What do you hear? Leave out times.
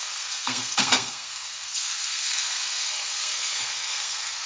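Blini frying in an oiled pan.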